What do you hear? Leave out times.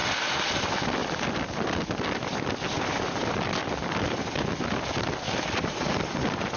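Eurocopter EC120 Colibri helicopter running with its rotors turning, its Arrius turboshaft giving a steady high whine.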